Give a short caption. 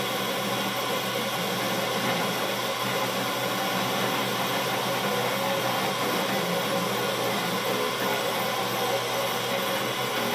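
UP! Mini 3D printer running mid-print: a steady whir with several steady humming tones from its fans and head-drive motors.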